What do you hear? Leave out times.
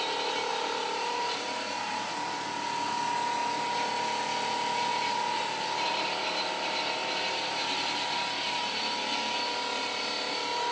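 A motor-driven tool or machine running steadily.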